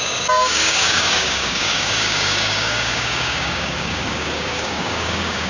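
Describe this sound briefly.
Heavy-haul truck convoy driving by.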